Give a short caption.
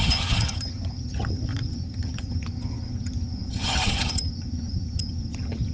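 Spinning reel cranked in four short spurts, each a brief whirr, as a hooked trout is reeled in against a bent rod.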